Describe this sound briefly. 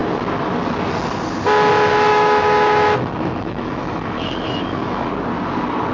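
Steady road and engine noise inside a moving Vauxhall Vectra's cabin.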